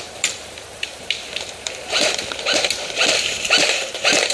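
Airsoft guns firing single shots: a series of sharp pops at uneven spacing, coming about every half second in the latter part.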